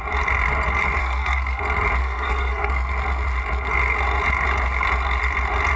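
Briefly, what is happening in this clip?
Steady ride noise picked up by a bike-mounted GoPro while the bicycle rolls along a paved street: wind and road vibration through the camera mount, loud and heaviest in the low end.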